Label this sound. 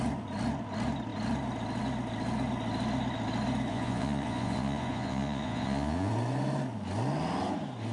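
truck burnout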